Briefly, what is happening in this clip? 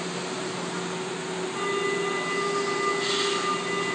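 São Paulo Metro train standing at the platform with its equipment humming steadily.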